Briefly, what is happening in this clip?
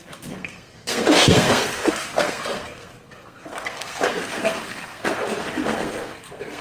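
Siberian husky whining and vocalizing in several stretches.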